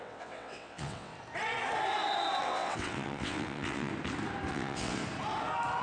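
A volleyball rally ends in a sharp hit about a second in. Players then shout and cheer, over a dense clatter of claps and thuds that echoes in the sports hall from about halfway through.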